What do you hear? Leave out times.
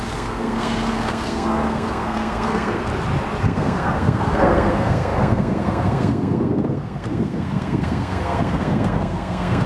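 Wind buffeting the microphone over a steady low engine hum from a vehicle.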